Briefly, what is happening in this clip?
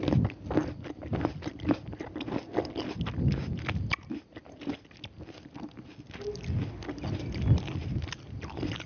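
Close-miked eating sounds of biting into crispy fried chicken lollipops and chewing.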